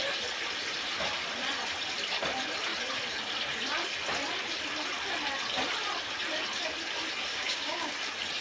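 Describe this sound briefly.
Steady rushing water noise, with faint voices underneath.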